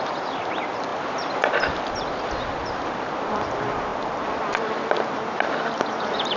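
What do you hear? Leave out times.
Metal spoon knocking against a wooden bowl and an avocado skin while scooping salad.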